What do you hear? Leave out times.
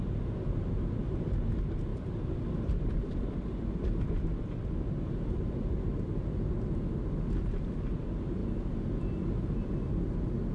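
Steady engine and road noise from inside the cabin of a Subaru Legacy BH5 wagon driving along at an even pace, its 2.0-litre flat-four boxer engine running under the tyre noise.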